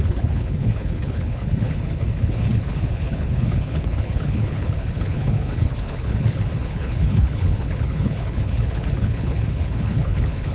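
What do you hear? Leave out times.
Severe thunderstorm with heavy rain: a steady, loud noise weighted to the low end, with no single sharp crack of thunder.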